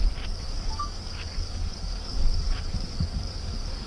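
Steady chorus of crickets, an even high-pitched trill that does not let up, over a low rumble.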